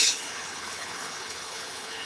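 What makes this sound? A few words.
simmering pan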